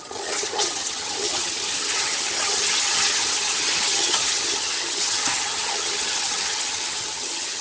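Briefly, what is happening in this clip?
Ground tomato, onion and spice masala sizzling loudly in hot oil in a karahi as it is stirred and fried (bhuna) with a slotted spoon.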